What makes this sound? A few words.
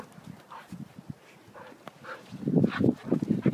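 dog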